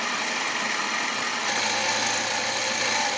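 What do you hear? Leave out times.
Mini mill running with an end mill cutting a slot in a steel trigger guard blank: a steady motor whine with the rasp of the cut. The tone and level shift a few times.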